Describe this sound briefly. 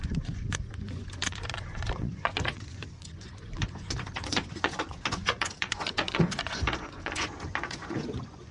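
Shears snipping and cracking through crab shell on a plastic cutting board as crabs are cut up for bait.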